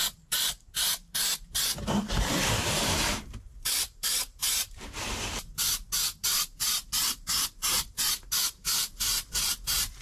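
Aerosol can of 3M Super 77 spray adhesive hissing in short bursts, about two or three a second, with one longer spray of about a second and a half some one and a half seconds in.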